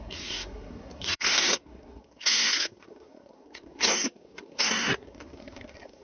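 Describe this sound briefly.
Cordless driver sinking six-inch HeadLok timber screws into a white oak beam, running in short bursts.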